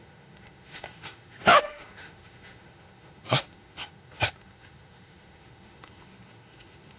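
Corgi giving short barks close to the microphone. The loudest comes about one and a half seconds in, then three more over the next three seconds.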